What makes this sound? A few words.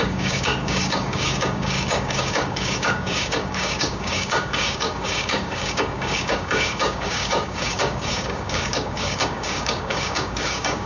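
ratchet wrench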